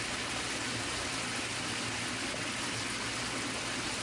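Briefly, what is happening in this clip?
Steady, even rushing noise that holds the same level throughout, with no separate clicks or knocks standing out.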